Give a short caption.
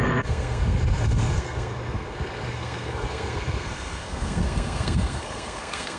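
Outdoor shoreline ambience.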